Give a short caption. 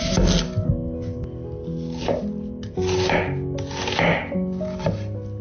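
Kitchen knife cutting through vegetables and striking a cutting board: about six sharp strokes at uneven intervals, with a few softer taps between them.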